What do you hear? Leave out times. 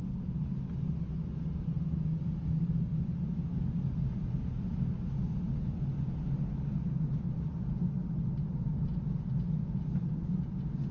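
A car driving on a paved road, a steady low rumble of engine and tyre noise.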